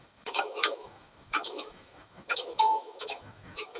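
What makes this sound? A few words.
computer mouse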